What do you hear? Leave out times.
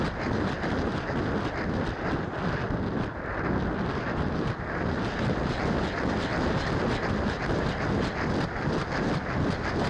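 Electric motor and propeller of a foam RC glider running at a steady high throttle right beside the camera, with a high whine.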